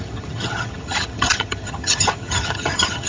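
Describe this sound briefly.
Irregular metallic clinks and knocks as a steel knife blank and small hand tools are set down and moved against a steel angle plate on a workbench, in scattered clusters with short pauses between.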